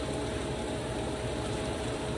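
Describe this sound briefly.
A steady motor hum holding two constant tones over an even low rush.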